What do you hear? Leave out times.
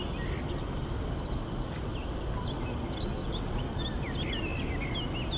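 Songbirds twittering in scattered bursts of quick chirps, over a steady low hum of distant town ambience.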